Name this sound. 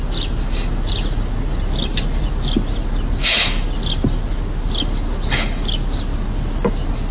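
light switch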